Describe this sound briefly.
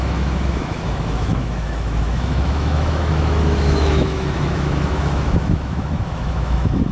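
Komatsu WA350 wheel loader's diesel engine running under load as it drives and pushes rubble with its bucket.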